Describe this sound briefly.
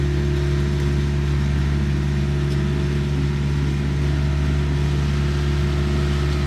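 Diesel engine of a compact construction machine running steadily at a constant pitch.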